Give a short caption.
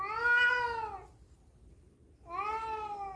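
Two rival tomcats in a standoff, one giving two long, drawn-out yowls.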